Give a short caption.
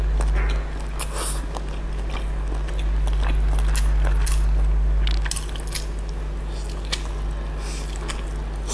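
Close-up eating sounds: a person biting and chewing large soft steamed buns dipped in chili sauce, with frequent wet smacking clicks of the mouth, over a steady low hum.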